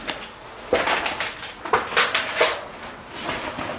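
Irregular crunching, knocking and rustling of a person moving about and handling things, with a few sharper knocks about a half, one and a half and two seconds in.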